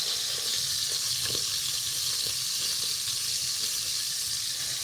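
Chunks of beef chuck searing in hot bacon grease: a steady, high-pitched sizzle as the meat browns in a batch spaced out so it sears rather than steams.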